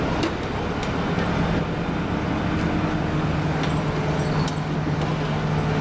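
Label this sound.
mechanical hum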